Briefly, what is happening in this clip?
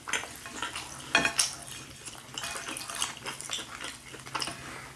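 Close-miked eating: scattered clicks and soft smacks of chewing and of fingers handling corn on the cob and a fajita tortilla on plates, over a faint steady low hum.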